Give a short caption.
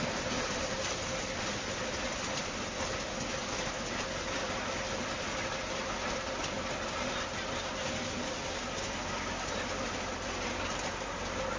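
Multi-crop thresher running steadily while shelling maize, a continuous mechanical clatter with a steady hum.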